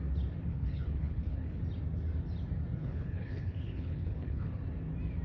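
Birds chirping, many short falling chirps scattered throughout, over a steady low rumble.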